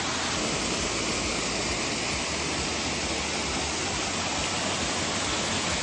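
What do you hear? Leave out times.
A waterfall rushing steadily.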